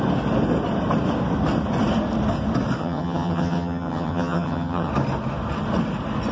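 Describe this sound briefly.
CSX diesel locomotives running past at low speed and moving away.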